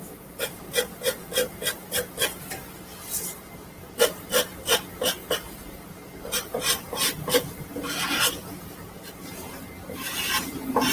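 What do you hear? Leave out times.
Graphite pencil hatching and shading on drawing paper.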